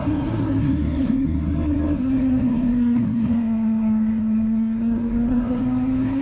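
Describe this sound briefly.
Sport motorcycle engines running at high revs on a road course. Their pitch rises and falls slowly as the bikes accelerate and slow through the corners.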